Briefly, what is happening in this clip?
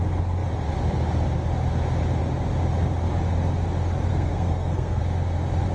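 Aerodreams Land Africa ultralight's piston engine and propeller running steadily, with airflow noise, heard inside the cockpit.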